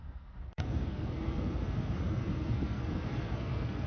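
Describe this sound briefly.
Steady rumble of highway traffic, with trucks and cars passing.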